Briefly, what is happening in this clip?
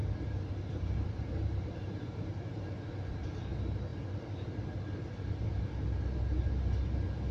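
Steady low rumble of a Scania coach on the move, heard from inside the passenger cabin: engine and road noise.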